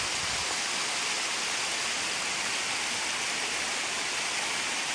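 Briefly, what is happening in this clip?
Mountain stream rushing over boulders and a small waterfall: a steady, unbroken rush of falling and splashing water.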